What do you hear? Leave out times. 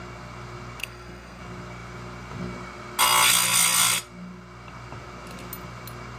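Oregon 410-120 chainsaw-chain grinder sharpening a 3/8 saw chain.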